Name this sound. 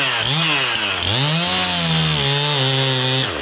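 chainsaw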